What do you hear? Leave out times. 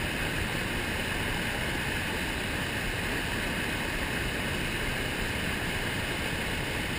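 Small mountain brook running over rocks: a faint, steady rush of water.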